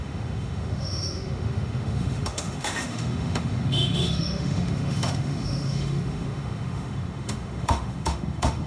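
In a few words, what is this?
cleaver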